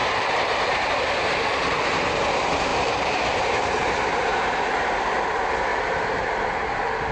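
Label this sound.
freight train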